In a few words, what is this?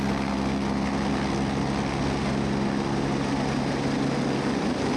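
helicopter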